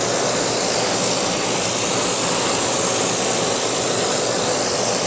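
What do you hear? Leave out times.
Kearney & Trecker horizontal milling machine running under cut, its cutter milling CPVC plastic: a steady machine hum with a few even tones under a dense, continuous hiss of the cutter shearing chips.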